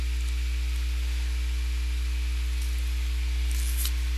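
Steady electrical hum, a low drone with a stack of higher overtones and faint hiss, with a couple of faint clicks near the end.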